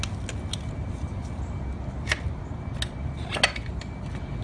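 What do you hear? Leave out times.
Scattered light clicks and knocks of metal parts as the old hydraulic slave cylinder is worked by hand off a T56 transmission's input shaft inside the bell housing.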